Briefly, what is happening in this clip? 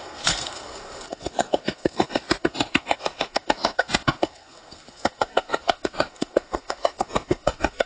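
Sharp wooden knocks as a birch stake is worked and driven into the ground.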